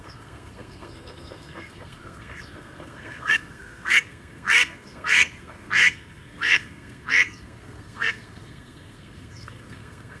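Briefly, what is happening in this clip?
Live hen decoy duck quacking.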